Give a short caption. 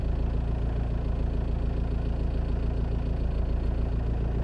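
A few soft clicks in near quiet.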